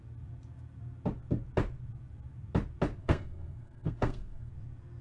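Sharp knocks, eight in three quick groups of two or three, over a steady low hum.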